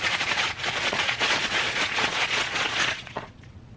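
A white paper packaging bag crinkling and rustling, with the cardboard box rubbing, as an action figure is pulled out of its box, the paper tearing a little at the figure's foot. The rustling stops suddenly about three and a half seconds in.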